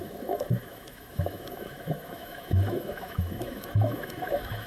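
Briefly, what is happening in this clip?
Boat on the sea.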